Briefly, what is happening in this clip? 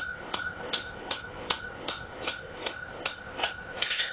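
Hand hammer striking a punch held on hot steel on an anvil, punching a hole.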